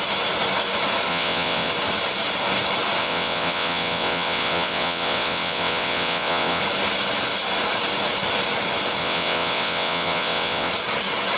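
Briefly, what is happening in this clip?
Helicopter running on the deck with its rotors turning: a steady turbine whine with a constant high tone over an even rush, unchanging throughout.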